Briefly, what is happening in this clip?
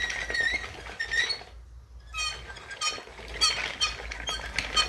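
Wooden tank tracks running: many small clicks of the wooden track links passing over the sprocket and road wheels, with a sustained high squeal.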